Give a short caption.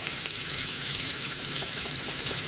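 Bacon sizzling steadily in a frying pan, with batter being stirred by hand in a plastic bowl and a few scattered knocks.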